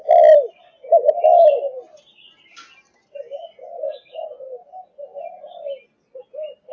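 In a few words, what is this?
spotted dove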